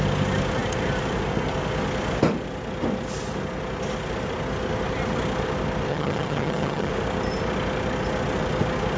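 Military light vehicle engines running steadily, with a short sharp knock about two and a half seconds in. No mortar shot is heard.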